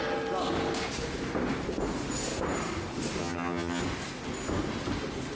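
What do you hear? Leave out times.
Punches and kicks landing and bare feet thudding on the canvas in an MMA cage fight: sharp, irregular smacks and thumps, several in quick succession at times. Shouting voices of corner men and spectators run beneath them.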